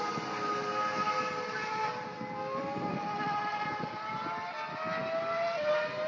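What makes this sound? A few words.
race car engine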